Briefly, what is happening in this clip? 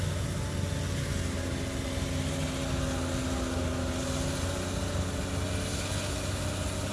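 Caterpillar 966 wheel loader with a front-mounted snowblower at work: a steady, heavy diesel engine drone with a strong low hum.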